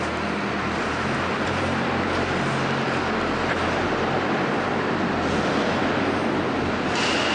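A large engine running steadily, with a loud, even noise over a low hum; a thin high whine joins about six and a half seconds in.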